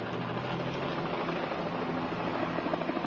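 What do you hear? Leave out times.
Helicopter flying low overhead, its rotor chop a loud, steady, rapid pulsing.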